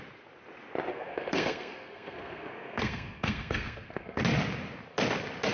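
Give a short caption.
Five-inch canister fireworks shells going off overhead: a run of loud, sharp booms, more than a dozen.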